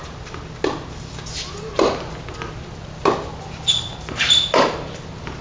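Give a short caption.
Tennis rally on a hard court.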